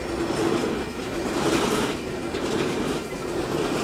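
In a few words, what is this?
freight train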